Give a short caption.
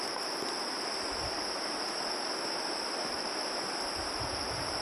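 A steady, high-pitched chorus of insects.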